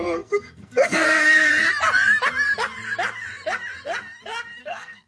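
A person laughing: a loud burst of laughter about half a second in, then a run of short falling 'ha' sounds that trail off.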